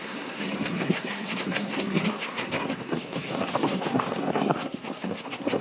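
A hand float rubbing over the cement render of a wall in quick, repeated scratchy strokes as the render is floated to a finish.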